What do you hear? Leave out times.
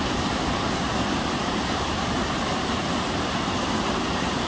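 Muddy water pouring over a wide concrete dam spillway and churning in the pool at its foot: a steady, loud rush of water.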